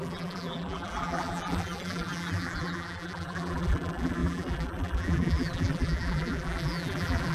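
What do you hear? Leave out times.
Roadside traffic: a vehicle engine's steady hum.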